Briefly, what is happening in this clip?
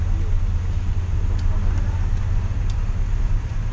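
Steady low engine and road rumble heard from inside a moving bus, with a few faint ticks.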